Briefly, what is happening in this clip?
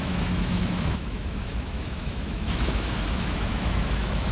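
Steady city traffic noise, a continuous wash of cars and trucks on downtown streets.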